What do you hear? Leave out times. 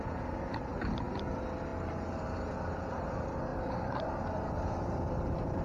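A vehicle engine running steadily with a low rumble and a faint steady hum.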